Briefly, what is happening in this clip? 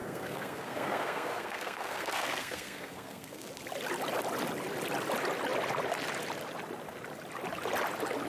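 Small waves lapping and splashing against the shore.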